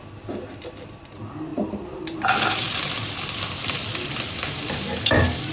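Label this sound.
frying food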